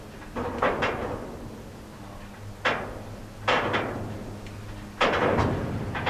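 Sharp metallic clanks and knocks, some in quick pairs, a second or two apart, each with a short ringing tail, from the couplers and bogies of freight hopper wagons creeping along the track.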